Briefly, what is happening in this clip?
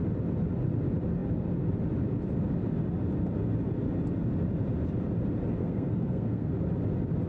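Steady in-flight cabin noise inside an Airbus A320neo: a low, even rush of airflow and engine noise from its CFM LEAP-1A engines, with a faint steady hum running through it.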